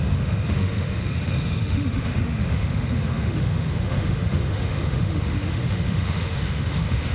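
A C-17 Globemaster III's four Pratt & Whitney F117 turbofan engines running steadily as the transport taxis: a dense, steady rumble with a thin high whine on top.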